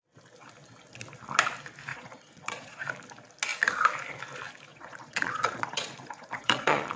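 Braising liquid bubbling in a saucepan over high heat while a ladle stirs it, knocking and scraping against the pot several times.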